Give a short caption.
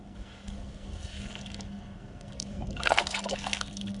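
Shallow seawater sloshing and splashing as a hand reaches in among seagrass.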